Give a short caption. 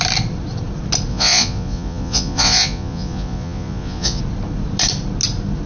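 Plastic Squiddy-U clone balisong trainer being flipped by hand: scattered light clicks and taps, irregular and sometimes in quick little clusters, as the handles and blade knock together. The clicks are kept quiet by its silencer mod; the taps are the expected tap of the handles meeting the blade.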